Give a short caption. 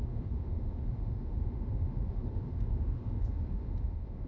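Steady low tyre and road rumble inside the cabin of a Tesla Model Y electric car descending a mountain road at about 40 mph on regenerative braking, with no engine sound.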